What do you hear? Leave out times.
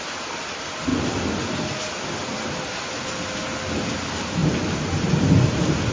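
Rainstorm.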